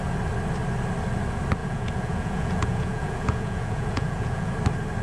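Basketball dribbled on an outdoor asphalt court: sharp bounces about every two-thirds of a second, starting about one and a half seconds in, over a steady low rumble.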